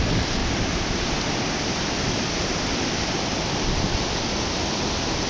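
Steady rush of white water over the rocks of a mountain river below a footbridge, an even hiss with no change.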